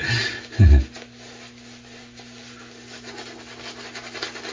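Shaving brush swirling shave cream over three days' beard stubble, a faint scratchy brushing. A short low sound about a second in stands out above it.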